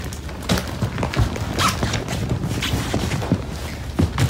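Footsteps on a hardwood floor: a run of soft, irregular knocks and shuffles, a few to a second.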